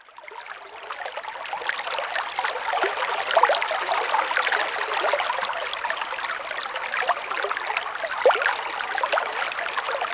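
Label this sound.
stream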